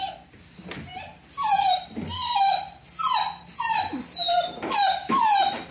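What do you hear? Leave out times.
Four-week-old puppy whining.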